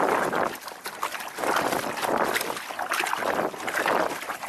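Small waves slapping and splashing against the hull of a sit-on-top kayak, in surges about every second and a half with little splashes between.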